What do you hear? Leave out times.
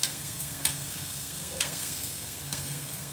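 Potatoes and fenugreek leaves sizzling as they fry in a metal kadhai, stirred with a metal spatula that scrapes the pan and clicks against it a few times, over a steady low hum.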